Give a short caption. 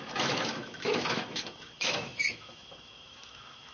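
Empty plastic two-wheeled garden dump cart rattling as it is wheeled over pavement and wood chips.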